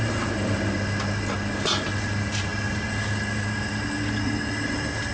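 Steady low mechanical hum with one sharp click a little over one and a half seconds in and a fainter click about a second later.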